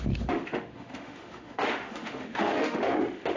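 Cardboard boxes being handled and shifted: a few dull knocks and scraping, rustling noises, the longest about two and a half seconds in.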